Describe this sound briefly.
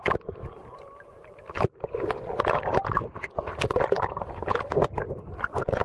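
Water gurgling, bubbling and sloshing over a waterproof camera as it dips under the sea surface and comes up again, muffled while submerged.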